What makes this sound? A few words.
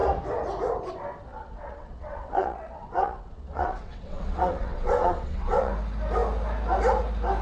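dog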